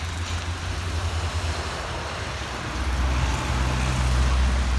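An engine running with a steady low rumble, growing louder about three seconds in.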